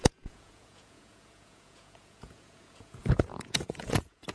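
Handling noise from a hand-held camera: a sharp click, a few seconds of quiet, then a burst of knocks and rustles as the camera is moved over plastic shipping mailers.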